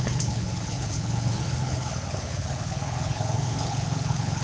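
A steady low motor hum, with a short sharp click at the very start.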